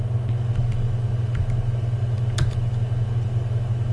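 A few faint computer keyboard key clicks, the sharpest about two and a half seconds in, over a steady low hum.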